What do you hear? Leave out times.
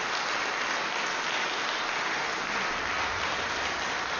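Concert audience applauding an orchestra.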